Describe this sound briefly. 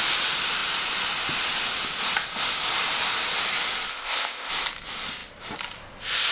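Fine dry grains pouring from a paper bag into a large Bormioli Quattro Stagioni glass jar: a steady hissing rush.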